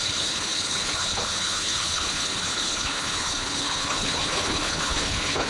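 Steady hiss of water running from a hand-held bath sprayer as a wet, lathered cat is rinsed in a stainless steel grooming tub.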